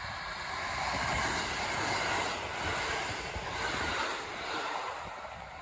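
KiHa 183 series diesel limited-express train running through a station at speed close by: the roar of its diesel engines and wheels on the rails swells as it approaches, peaks as the cars rush past, then eases as it pulls away.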